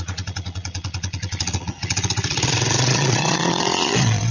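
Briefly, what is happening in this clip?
Honda TRX90 four-stroke single-cylinder engine in a small pit bike, idling with an even putter just after being started.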